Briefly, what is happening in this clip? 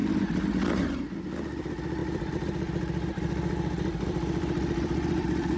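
Ducati Panigale 1299's Superquadro V-twin idling steadily through an Austin Racing aftermarket exhaust, with only slight swells in level.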